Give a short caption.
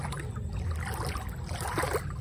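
Shallow floodwater splashing and sloshing as someone wades and moves their hands through it.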